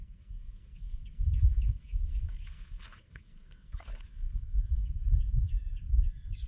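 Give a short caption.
Wind rumbling on the microphone in open marshland, with birds calling over it.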